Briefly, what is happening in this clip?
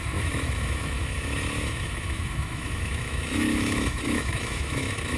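KTM 350 XCF-W dirt bike's single-cylinder four-stroke engine revving up and down while ridden.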